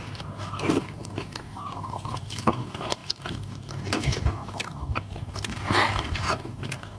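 Close-up eating sounds: chewing and biting into beef noodle soup and meatballs, with light clicks of a metal spoon against the bowl scattered throughout, and a louder noisy sound about five and a half seconds in.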